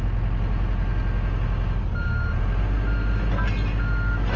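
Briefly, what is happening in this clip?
Heavy equipment engine running steadily, with a backup alarm beeping in short runs several times as the machine moves in reverse, and a few metal knocks.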